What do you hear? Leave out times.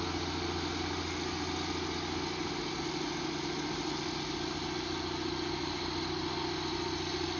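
Heavy road-construction machine's diesel engine running steadily.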